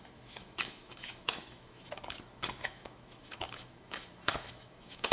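A tarot deck being shuffled by hand: a steady run of light card clicks and rustles, then a louder snap and a brief swish of cards about five seconds in.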